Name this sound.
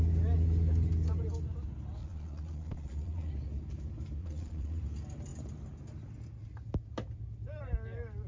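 vehicle engine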